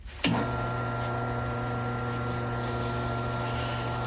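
Wood lathe switched on with a click about half a second in, then its motor running with a steady hum as it spins a pen blank on the mandrel.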